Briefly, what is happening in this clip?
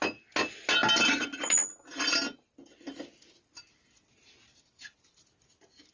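Glowing coals being raked with a wooden stick over and around a metal pot lid on an open fire: irregular clinks, knocks and scrapes in short bursts with pauses between, as embers are heaped on the lid for dum pukht slow cooking.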